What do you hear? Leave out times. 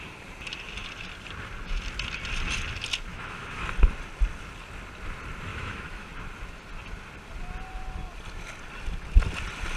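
Wind rushing over an action camera's microphone, with water splashing in choppy shallow surf.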